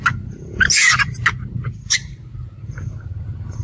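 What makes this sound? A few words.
monkey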